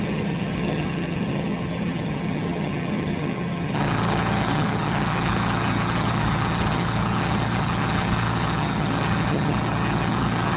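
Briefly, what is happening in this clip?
Steady engine and machinery noise on an airfield flight line, with a constant hum and a few steady tones.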